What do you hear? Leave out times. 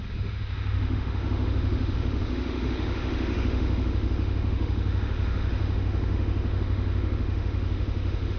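A motorcycle being ridden on a wet road, heard from a camera on the bike: a steady engine drone under wind and tyre noise.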